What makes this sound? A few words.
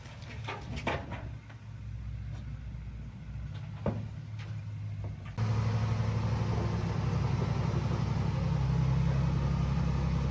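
dump truck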